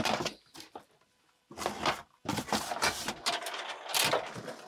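Rummaging through a tool case in the back of a van for a screwdriver: a lid is lifted and tools and case parts clatter and rustle in several short bursts, with a brief pause about a second in.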